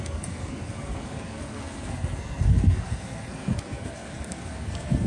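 Steady hiss of small hail pellets falling outdoors, with wind buffeting the microphone in low gusts about two and a half, three and a half and four and a half seconds in.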